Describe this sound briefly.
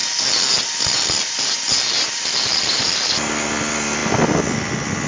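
Short bursts of stick welding on a steel bicycle rim, crackling over a faint hum.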